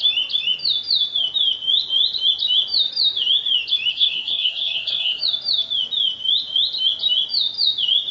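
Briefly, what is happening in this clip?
A caged songbird singing without a break.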